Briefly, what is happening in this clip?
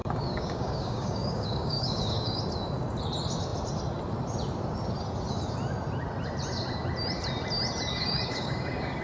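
Forest birdsong: many small birds chirping in quick, high notes throughout over a steady background hiss.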